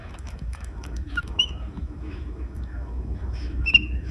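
Capuchin monkey giving three short, high squeaky peeps: two close together around one and a half seconds in, and a louder one near the end. Faint soft clicks and rustling come in between.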